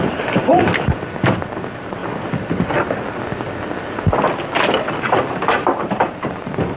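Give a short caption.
A run of irregular sharp bangs and knocks, some in quick clusters, over the hiss of an old film soundtrack.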